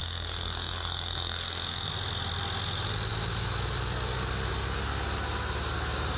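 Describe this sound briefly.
Diesel tractor engine pulling a trolley heavily loaded with sugarcane, running steadily under load and getting a little louder as it comes close. A steady high whistling tone runs over it.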